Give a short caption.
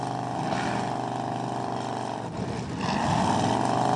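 Mud-bog truck engine running hard.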